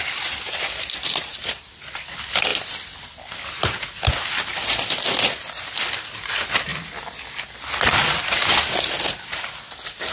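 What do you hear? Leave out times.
Irregular tearing, snapping and rustling of leafy vegetables being picked and handled by hand, with many sharp crackles.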